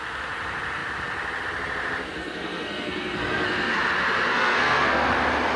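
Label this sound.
bus engine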